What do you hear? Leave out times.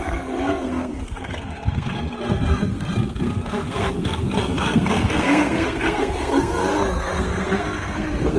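OS GT33 single-cylinder two-stroke petrol engine and propeller of a radio-controlled Extra 330 aerobatic plane, the throttle opening and closing. The pitch rises and falls.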